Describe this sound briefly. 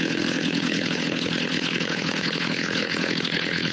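Two-stroke engine of a Stihl TS 760 AV cut-off saw powerhead (111 cc) running steadily as it drives a home-built cable winch.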